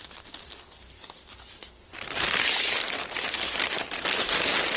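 Plastic packaging crinkling and crackling as it is handled, starting about two seconds in.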